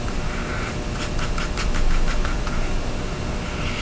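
Small paintbrush working acrylic paint onto bristle paper: soft, scratchy brush strokes, with a quick run of short dabs in the middle.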